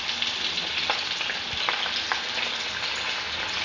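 Hot oil sizzling steadily in a kadai as small pieces fry in it, with a few faint pops.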